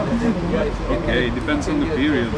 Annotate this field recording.
30.04.2009 22:45 break between concerts by gilles aubry, gill arno, michael northam, sidewalk, people talking